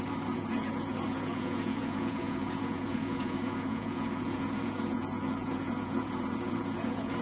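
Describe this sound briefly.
Pillow fiber filling machine running: a steady motor and blower hum as fiber is blown through the filling tube into a pillowcase.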